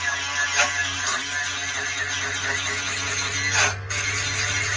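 Dremel rotary tool running with a grinding stone pressed against a battery terminal, grinding off corrosion. A steady motor whine with a few brief louder moments as the stone bites.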